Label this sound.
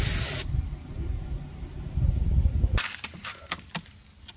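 running water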